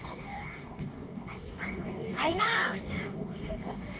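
Children's voices calling out across an open playing field during a game, with one loud, high-pitched shout about two and a half seconds in whose pitch rises and then falls, over a steady low background noise.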